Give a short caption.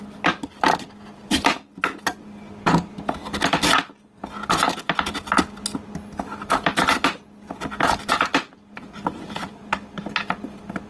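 Kitchen knife cutting a raw sweet potato on a wooden board: irregular knocks and scrapes in clusters as the blade slices through and strikes the wood. A faint steady hum lies underneath.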